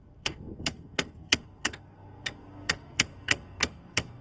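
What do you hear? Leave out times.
Hammer striking a steel wrench on a rusted brake caliper bracket bolt, knocking it loose.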